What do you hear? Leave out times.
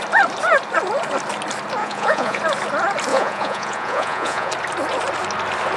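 A litter of Vizsla puppies lapping and slurping wet puppy mush from metal pans.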